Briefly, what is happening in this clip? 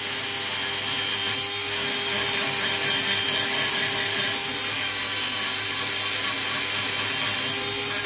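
High-speed rotary tool with a small abrasive bit grinding rough spots off grey-primed metal parts.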